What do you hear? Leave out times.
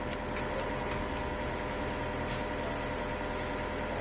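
An engine idling steadily, a constant low running hum with no change in speed.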